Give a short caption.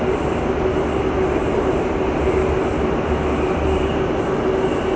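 Interior running noise of a Singapore Downtown Line MRT train in motion: a steady rumble with a constant whine.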